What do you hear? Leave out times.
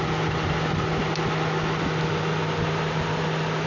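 Both electric cooling fans of a 1990 Honda Accord running with a steady hum, switched on by a paper clip bridging the fan switch plug: this bypasses the fan switch and shows that the fans, relays and fuses work.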